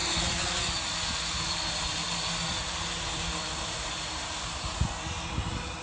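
Yuneec Typhoon H 480 hexacopter's six motors and propellers buzzing as it lifts off and climbs away, the sound slowly fading toward the end.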